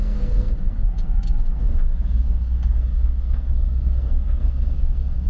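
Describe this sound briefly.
1958 Chevrolet Apache 3/4-ton pickup driving along, heard from inside the cab.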